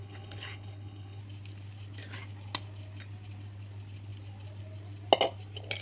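Cooked stir-fry being dished from the pan into a container: a few light clinks and scrapes of the utensil against cookware, with a sharper clatter about five seconds in, over a steady low hum.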